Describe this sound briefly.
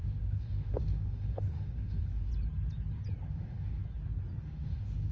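Outdoor ambience: small birds chirping over a steady low rumble, with the muffled footfalls of a horse moving on a sand arena.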